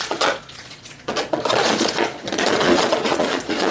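Thin plastic packaging tray being handled against a cardboard box and set back into it: rustling, scraping and light clattering, busiest from about one and a half seconds in.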